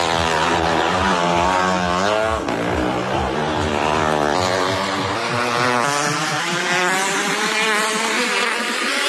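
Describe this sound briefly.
Small motorcycle engines revving as they ride round the wooden wall of a well-of-death drum, their pitch rising and falling continually.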